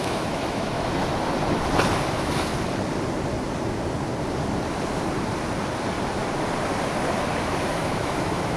Sound effects > Natural elements and explosions
Waipatiki Beach 24 August 2025 Tascam dr100mk3 2
I recorded this sound at Waipatiki Beach in New Zealand, using my Tascam Dr100 Mk3. It was quite a windy day, so even though I had my wind protector on some of the audio sounds unstable. However overall I believe it is still a great sound.